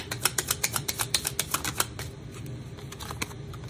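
A deck of tarot cards being shuffled by hand: a fast run of crisp card clicks for about two seconds, which then thins out to scattered clicks.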